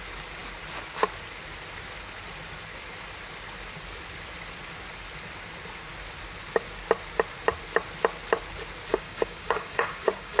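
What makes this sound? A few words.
knocking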